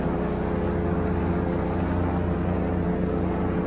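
Airboat's engine and air propeller running steadily at an even pitch while under way.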